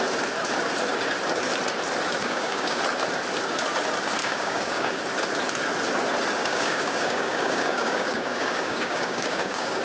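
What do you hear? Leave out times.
Steady rush of water spray and churning sea along a fishing boat's hull, with many small knocks and slaps as skipjack tuna are flipped onto the deck and flap there.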